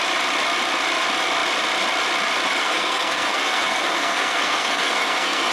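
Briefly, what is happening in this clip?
1979 Evinrude 55 hp two-stroke outboard running steadily in a water test tank.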